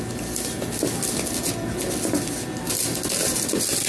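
Hands handling phone-box packaging: scattered small clicks and taps, then plastic wrapping crinkling and rustling more densely in the last second or so as it is pulled open.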